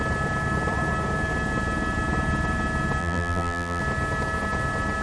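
A steady, unchanging whining hum of several fixed tones over an even rushing noise and a low rumble, fading in just before it starts.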